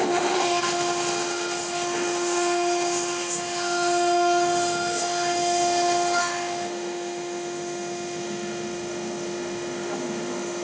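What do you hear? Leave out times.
OMNI 1212 CNC router milling a metal plate.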